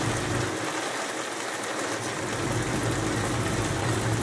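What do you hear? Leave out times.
Bulgur and vegetables sizzling in a frying pan as a steady hiss, with a few light clicks of a wooden spatula stirring against the pan.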